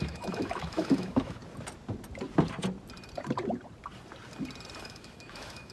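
Small boat drifting on open water: water slapping against the hull, with irregular knocks and clicks from the boat and the fishing gear.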